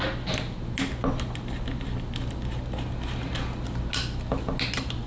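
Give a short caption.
Small screwdriver driving a grip screw into a replica blaster's grip, giving scattered light metal clicks and ticks, a few in quick succession, over a steady low hum.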